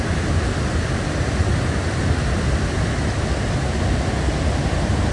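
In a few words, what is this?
waterfall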